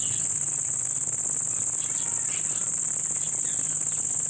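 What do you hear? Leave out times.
A steady, high-pitched drone of calling insects, with many short bird chirps scattered through it.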